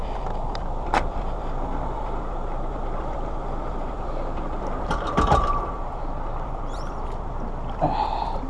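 Metal hook and chain on a boat trailer clinking and knocking as they are handled to hook onto the bow of a small aluminium boat, with sharp knocks about 1 and 5 seconds in and a short rattle about 8 seconds in, over a steady noisy background.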